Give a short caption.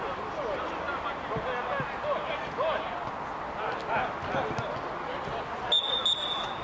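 Football players calling and shouting to each other on the pitch, with occasional thuds of the ball being kicked.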